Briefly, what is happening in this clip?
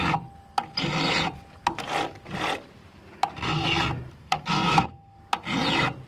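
Husqvarna flat file taking the rakers (depth gauges) of a chainsaw chain down, one short rasping push-stroke per raker.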